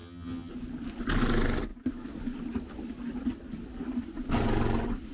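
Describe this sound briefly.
Horses chewing hay close up, a steady crunching grind.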